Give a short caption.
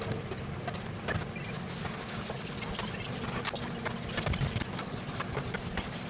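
Home kitchen work sounds.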